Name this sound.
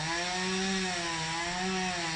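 chainsaw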